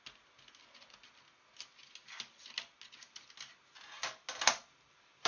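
Colour pencils clicking and rattling against each other as they are picked out. Light irregular clicks, with a few louder knocks near the end.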